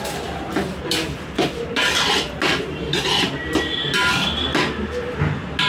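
Metal ladle stirring in a large metal cooking pot: a run of irregular clanks and scrapes against the pot, several ringing briefly.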